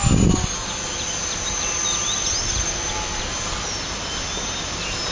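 Distant high-pitched whine of a small RC delta-wing plane's motor in flight. It holds a steady pitch, then drops in pitch twice, over open-air background noise with scattered small chirps.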